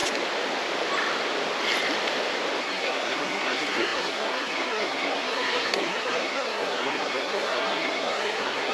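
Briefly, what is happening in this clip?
Creek water flowing: a steady rushing hiss.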